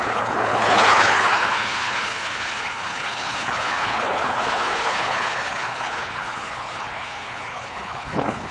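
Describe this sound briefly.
Road traffic.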